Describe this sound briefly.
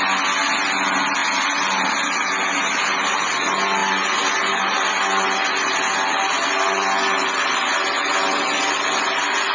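Homemade electric bar sawmill: an electric motor driving a chainsaw bar and chain, ripping lengthwise through a log. It runs steadily under load at an even, unchanging level.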